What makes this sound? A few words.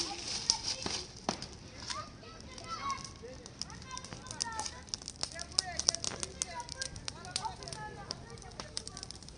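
campfire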